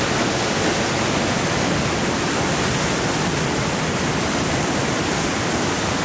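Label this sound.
ocean waves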